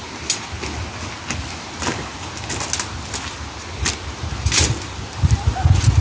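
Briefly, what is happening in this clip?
Irregular faint clicks and knocks.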